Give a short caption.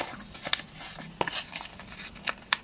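Small handmade paper envelope being unfolded by hand, the paper crinkling with scattered light crackles.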